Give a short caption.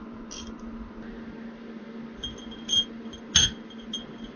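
Small metal parts tapping and clinking in the air-inlet bore of an Ingersoll Rand 2190Ti impact wrench handle as the inlet valve and its spring are fitted with tweezers. The sharp clicks come irregularly, several with a short metallic ring, over a faint steady hum.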